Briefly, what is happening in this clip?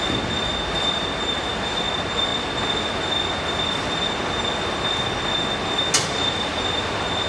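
A 150-ton hydraulic rubber moulding press running, with a steady rushing noise and a steady high whine from its hydraulic pump while the ram lifts the lower platen to close the mould.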